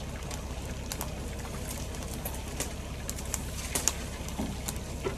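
Outdoor ambience: a steady low rumble with scattered sharp clicks, and a bird calling faintly a few times near the end.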